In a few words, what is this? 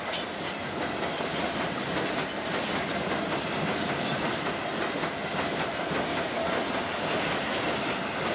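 freight train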